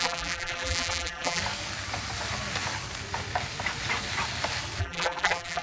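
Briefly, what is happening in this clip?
Instant noodles, vegetables and canned fish sizzling in a non-stick frying pan while a wooden spatula stirs and tosses them, with scattered scrapes and taps of the spatula against the pan.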